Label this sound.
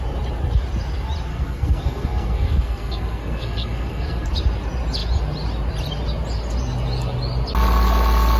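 milk frother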